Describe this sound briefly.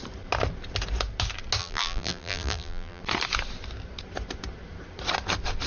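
Plastic and foil pet-treat packets crinkling as they are handled, with dry kibble and freeze-dried goose heart treats tipping into clear plastic boxes: a long run of small clicks and taps.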